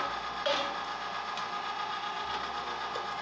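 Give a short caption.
A Cabela's Carnivore 3/4 hp No. 12 electric meat grinder runs steadily with a fairly quiet motor hum while it grinds chunks of brisket.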